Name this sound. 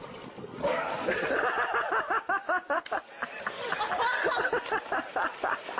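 laughter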